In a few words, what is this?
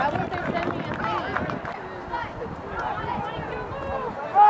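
crowd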